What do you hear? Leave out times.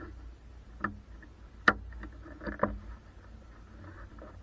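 Irregular sharp clicks and knocks of hard plastic as the windshield cowl cover is pressed and snapped back into place.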